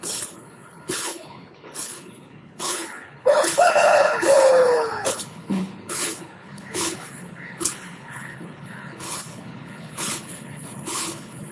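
A rooster crows once, about three and a half seconds in, a call of about two seconds that falls in pitch at the end. Around it, the short hissing squirts of a cow being milked by hand repeat a little faster than once a second.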